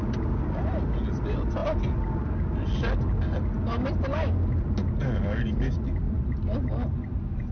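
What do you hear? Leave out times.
Steady low road and engine rumble inside a moving car's cabin, with voices talking over it on and off.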